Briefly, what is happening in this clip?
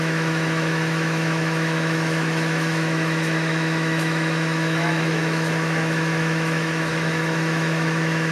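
Juiceman centrifugal juicer's motor running at a steady hum while produce is pushed down the feed chute to be grated.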